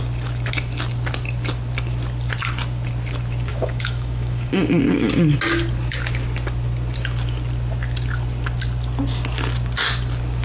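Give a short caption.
A person chewing soft shrimp tacos close to the microphone: wet mouth clicks and smacks throughout.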